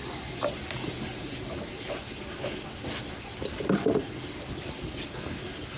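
Hands working soft dough in a steel bowl, with scattered clinks and knocks of bowls being handled; the loudest is a quick pair of knocks about three and a half seconds in.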